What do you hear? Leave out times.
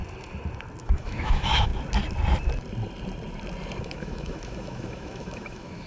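Scuba diver's regulator breathing heard underwater through the camera housing: slow recurring inhale hisses and bubbling exhales.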